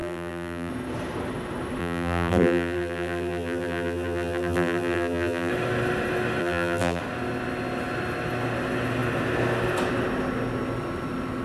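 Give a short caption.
P&H WP12 welding positioner's electric drive motors and gearing making a steady whine as the heavy table is power-tilted. Several sharp clunks come as the drive starts and stops, and the whine changes after each.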